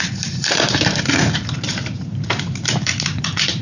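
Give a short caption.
Packaging being handled and pulled at: scattered light clicks and taps.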